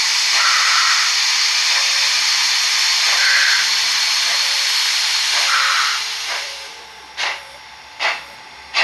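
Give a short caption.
Steam locomotive pulling away.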